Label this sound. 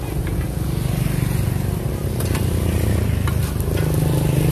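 motorbike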